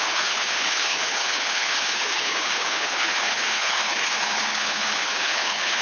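Heavy rain pouring steadily, a dense even hiss, with a single-deck diesel bus passing on the wet road and a faint engine hum in the second half.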